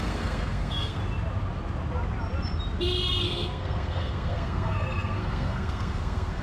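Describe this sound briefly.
Busy street traffic of auto-rickshaws and scooters running, with vehicle horns tooting in short beeps several times and voices of passers-by.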